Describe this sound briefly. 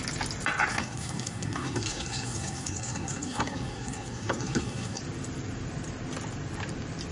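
Breaded croquettes deep-frying in hot oil.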